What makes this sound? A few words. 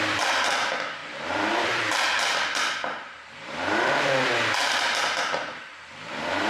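car engine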